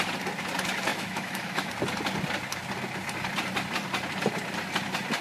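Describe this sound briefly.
Deutz D50 tractor's air-cooled diesel running steadily while it pulls a PTO-driven Schmotzer potato digger through the soil, with many small rattles and clicks from the digger.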